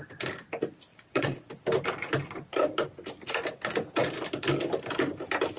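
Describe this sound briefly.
Plastic and glass toiletry bottles and jars being handled and set down on a bathroom cabinet shelf: irregular knocks and clatters.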